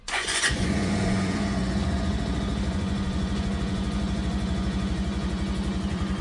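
Bajaj Pulsar 150 BS6 motorcycle's single-cylinder engine starting: a brief crank, catching about half a second in, then idling steadily.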